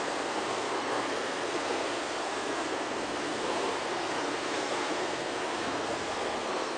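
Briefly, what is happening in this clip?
Steady rushing of whitewater pouring through a river play hole, an even, unbroken noise.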